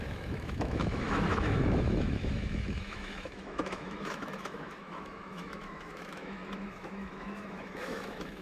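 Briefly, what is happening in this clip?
Electric mountain bike riding a sandy trail: tyre and wind noise over a faint steady hum from its Bosch motor.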